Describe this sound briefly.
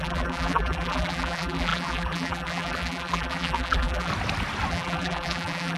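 Shallow floodwater rushing and splashing steadily, with a continuous even rush of water.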